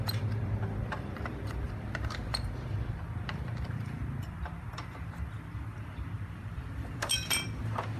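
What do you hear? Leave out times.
Scattered light metallic clicks and clinks as a cover is handled and fitted onto a small motorcycle engine.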